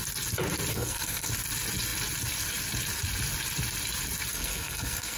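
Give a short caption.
Onions, tomatoes and peppers sizzling in oil in a frying pan while corned beef is spooned in and pressed apart with a spatula, with soft scraping strokes against the pan.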